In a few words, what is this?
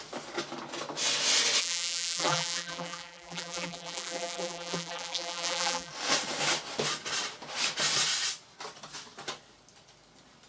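styrofoam packing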